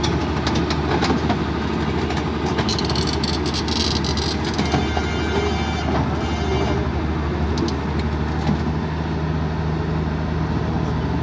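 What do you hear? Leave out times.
L&T-Komatsu crawler excavator's diesel engine running steadily as the machine moves its tracks back down a flatbed lorry's deck, with scattered knocks.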